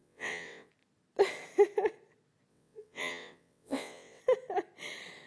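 A woman's breathy, stifled laughter in about six short bursts.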